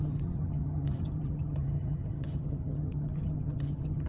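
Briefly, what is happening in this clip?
Steady low rumble of an idling pickup truck engine heard from inside the cab.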